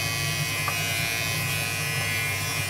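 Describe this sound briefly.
Electric hair clippers running with a steady low buzz while trimming a cat's long fur.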